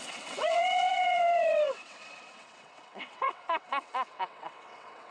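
A person's long, loud, held cheer about half a second in, rising at the start and falling away at the end, followed by a short burst of laughter. Under it is a steady hiss of a sled sliding away over snow.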